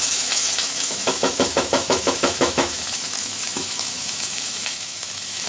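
Chopped onions sizzling in hot oil in a stainless-steel kadhai, just added. About half a second in, a quick run of clicks, about eight a second for some two seconds, as they are stirred against the pan.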